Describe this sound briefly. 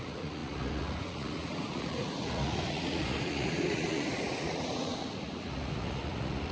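Road traffic on rain-wet streets: a steady hiss of tyres on wet asphalt mixed with the engine noise of cars and a city bus.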